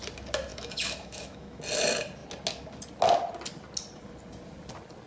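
Scattered small clicks and rubbing sounds of close handling, with a short hiss about two seconds in and one sharp knock a little after three seconds, the loudest sound.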